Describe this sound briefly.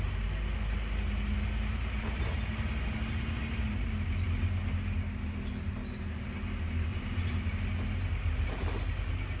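Scania N230UD double-decker bus's nine-litre five-cylinder diesel heard from inside the passenger saloon on the move: a steady low rumble whose pitch rises and falls as the bus pulls away and slows, with body rattles and a few knocks.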